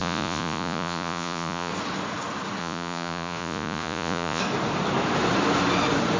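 Road traffic passing on the street, with a truck going by as a low rumble that swells late on.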